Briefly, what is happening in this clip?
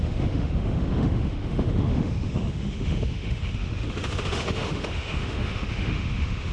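Wind buffeting the microphone of a mountain bike descending fast on a dirt fire road, over the rolling rumble of the knobby tyres on packed dirt, with scattered clicks and rattles from the bike.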